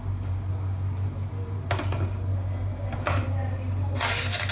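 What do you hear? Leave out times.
A plastic steamer basket clicking and knocking as it is set into an electric cooker pot.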